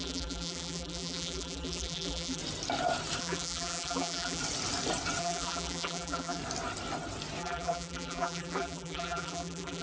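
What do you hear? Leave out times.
Minced garlic sizzling and crackling in melted butter in a frying pan.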